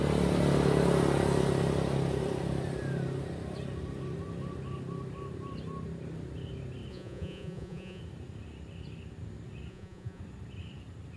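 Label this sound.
dove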